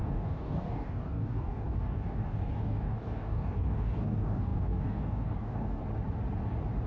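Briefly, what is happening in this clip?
Steady low rumble inside the cabin of a 2022 Chevrolet Tahoe RST driving at cruising speed.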